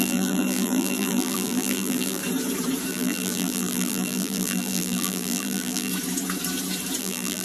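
Steady rush of running water from a garden water feature, even and unbroken.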